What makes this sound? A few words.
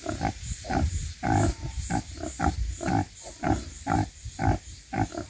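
pig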